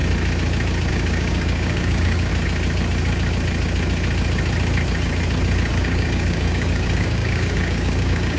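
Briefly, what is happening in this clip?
Off-road Mitsubishi Pajero MKII's engine idling at low revs as it crawls slowly downhill, a steady low engine sound that barely changes.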